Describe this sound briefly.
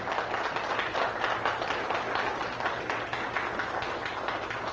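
Audience applauding.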